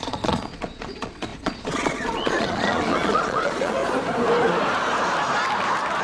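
Studio audience laughing and clapping, building about two seconds in to steady laughter and applause.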